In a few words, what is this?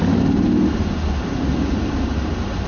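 traffic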